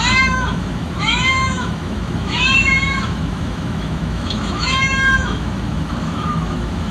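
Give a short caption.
Domestic cat meowing over and over.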